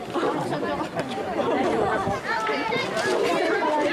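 Many overlapping children's voices chattering and calling out at once, with no single clear speaker.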